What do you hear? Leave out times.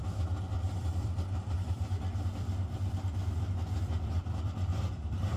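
Drag race car engine rumbling steadily, with two brief louder bursts.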